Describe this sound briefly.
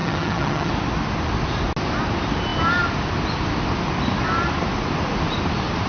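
Steady low background noise of an outdoor animal enclosure.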